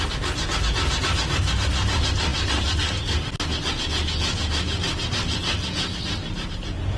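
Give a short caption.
Peeled potato being grated on a stainless steel box grater.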